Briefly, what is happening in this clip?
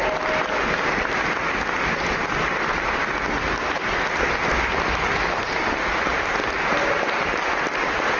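Audience applauding steadily, many hands clapping at once.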